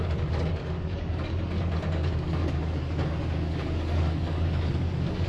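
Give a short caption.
Tracked dozer's diesel engine running steadily under load, with the tracks clanking and rattling as it pushes dirt back into ruts.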